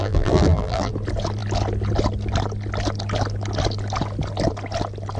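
Siberian husky lapping water from a collapsible silicone bowl in a quick, even run of laps, with a steady low hum underneath.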